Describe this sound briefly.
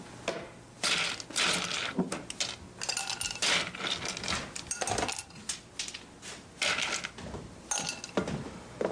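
Glassware clinking and ice cubes being dropped from an ice bucket into a glass: a long, irregular run of sharp clinks, some with a brief glassy ring.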